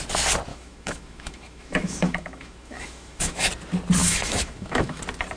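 Handling noise at a lectern microphone: scattered clicks and knocks, with brief rustling in between.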